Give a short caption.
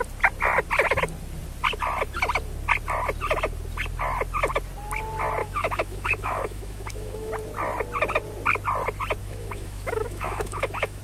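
Chukar partridge calling.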